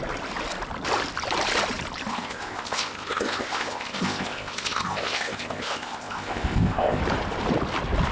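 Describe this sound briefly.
A double-bladed kayak paddle dipping and pulling through sea water.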